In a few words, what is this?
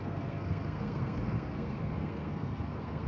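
bus engine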